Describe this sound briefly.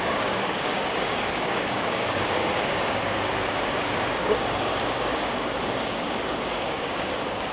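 Heavy tropical-storm rain falling steadily, a dense, even hiss of downpour.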